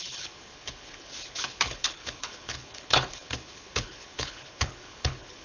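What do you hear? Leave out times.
Hands patting and pressing a folded-over journal page flat onto wet watercolour to transfer the paint: a brief rub of paper.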